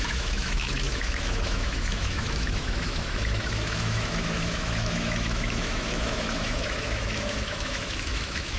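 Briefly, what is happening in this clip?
Steady trickling water, with a low rumble underneath.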